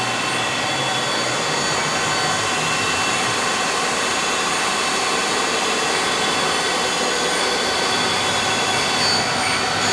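Cubic Diamond 32B CNC Swiss-type lathe running a job: a steady machine whir with several steady whines. Near the end, one whine rises in pitch.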